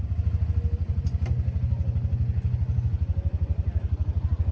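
Engine idling close by with a steady, rapid low throb. Two light clicks about one and a half seconds in.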